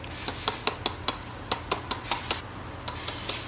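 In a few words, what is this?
vegetable shredder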